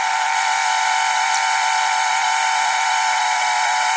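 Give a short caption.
Handheld electric heat gun running steadily, a whine of fan tones, aimed at the Holley carburettor's automatic choke to warm it so the choke flap opens.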